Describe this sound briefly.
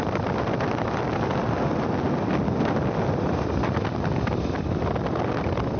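Steady wind buffeting the microphone of a moving vehicle, with the vehicle's low running and road rumble underneath.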